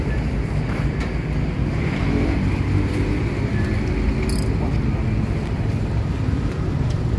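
Steady low rumble of street traffic, with a few faint short clicks over it.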